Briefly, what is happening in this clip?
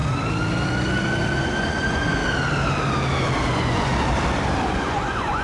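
Emergency vehicle sirens.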